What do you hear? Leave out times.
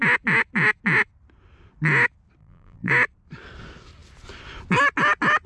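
Mallard duck call blown in sequences of loud, close quacks.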